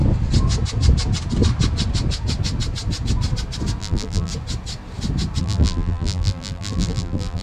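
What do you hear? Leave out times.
Electric angle grinder with a sanding disc running steadily against a steel part.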